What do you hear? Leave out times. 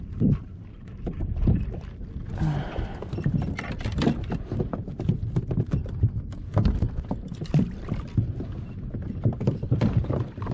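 Kayak moving on open water: irregular splashes and knocks against the hull over a low rumble.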